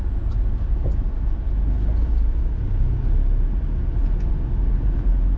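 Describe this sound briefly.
Troller 4x4's engine and road noise heard from inside the cabin while driving through town.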